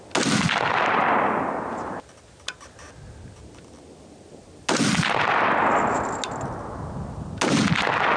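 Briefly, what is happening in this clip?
Mk12-pattern 5.56 rifle fired unsuppressed with XM193 ammunition.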